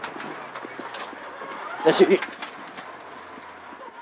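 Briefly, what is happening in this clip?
Mitsubishi Lancer Evo X rally car's turbocharged four-cylinder engine and road noise inside the cabin, fading steadily as the car slows after crossing the stage finish, with many small clicks and rattles throughout.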